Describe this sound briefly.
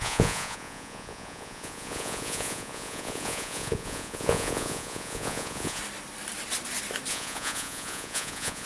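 Crinkling and rustling of a thin white wrapping bag and a toilet paper roll being handled and pushed into the bag, with a few light knocks.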